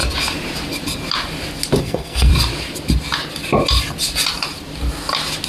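Wooden rolling pin working a sheet of pastry dough on a stone countertop: faint, irregular clicks and knocks, with a few soft thumps.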